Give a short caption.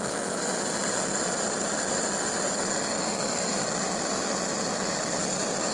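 Home-built Tesla-style pulse detonation engine, water-jacketed and fed LPG and compressed air, running continuously in resonance. It makes a loud, steady noise with a thin high whistle held over it.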